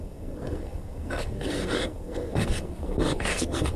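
Soft scuffs and scrapes of footsteps on gritty concrete, mixed with rustle from the handheld camera, coming thicker in the second half.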